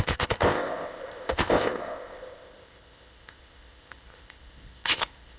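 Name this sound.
assault rifle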